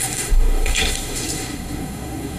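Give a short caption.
Clear plastic trading-card pack wrapper crinkling as fingers pick at it and peel it open.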